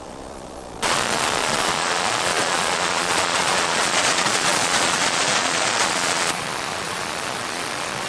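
Cascading mountain creek rushing over rocks, a loud, even roar of white water that cuts in suddenly about a second in and drops away abruptly a little past halfway, leaving a quieter steady hiss.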